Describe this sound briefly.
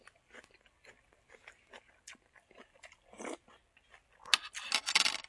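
Close-miked mouth sounds of a man chewing braised pork leg, with wet smacks and clicks throughout.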